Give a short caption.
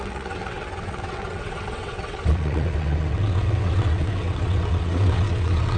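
Tractor diesel engine running steadily.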